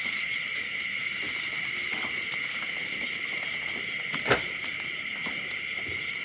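Steady, high-pitched chorus of night insects, with one sharp click about two-thirds of the way in.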